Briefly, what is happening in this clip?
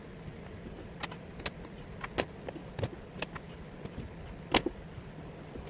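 Small wooden jigsaw puzzle pieces clicking and tapping against each other and the table as they are picked up and pressed into place: irregular sharp clicks.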